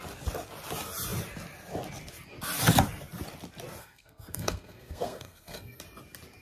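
Cardboard shipping box being handled: its flaps pushed and the boxed kits inside shifted, giving a few knocks and scuffs, the loudest about three seconds in.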